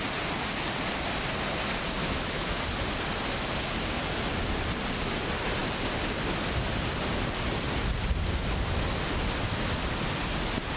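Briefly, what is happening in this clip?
Flash-flood water rushing and churning past, a loud, steady rush of white water.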